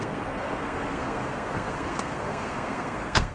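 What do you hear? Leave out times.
Steady vehicle and traffic noise heard from inside a car, with a few sharp knocks.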